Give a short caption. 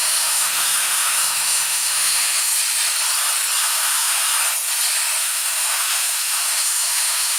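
Can of compressed air hissing through its straw nozzle into a laptop's cooling vent, blowing out dust. It sprays in three spurts.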